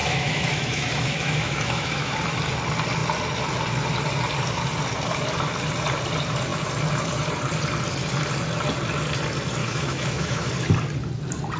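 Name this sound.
water tap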